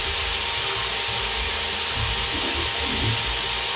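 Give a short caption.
Minced meat frying in a pan: a steady sizzling hiss, with a few faint low thumps.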